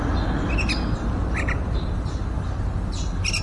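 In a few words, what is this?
bulbul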